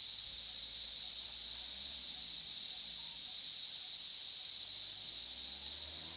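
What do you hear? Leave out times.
Steady, loud, high-pitched drone of insects in the roadside forest, unbroken throughout.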